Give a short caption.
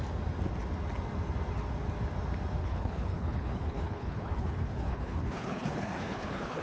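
Steady low outdoor rumble, with wind on the microphone.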